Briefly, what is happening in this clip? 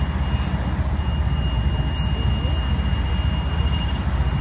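Steady low rumble of road traffic and idling fire engines.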